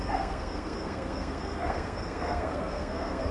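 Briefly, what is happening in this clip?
Whiteboard marker writing, with a few faint short squeaks of the felt tip on the board, over a steady high-pitched background trill.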